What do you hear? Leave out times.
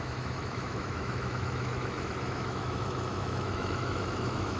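Cummins ISB straight-six diesel of an International 4300 dump truck idling steadily.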